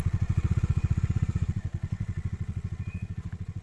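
Bajaj Dominar 400's single-cylinder engine running at low revs with an even pulse, growing fainter as the motorcycle rides away.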